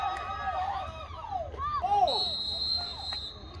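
Spectators' voices shouting, then about two seconds in a referee's whistle sounds one steady blast of just over a second, stopping play for a foul that draws a yellow card.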